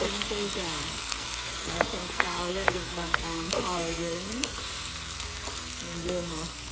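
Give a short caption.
Food stir-frying in hot oil in a pan.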